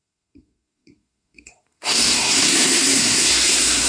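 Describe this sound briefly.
Power drill drilling out a rivet in a die-cast metal toy truck cab.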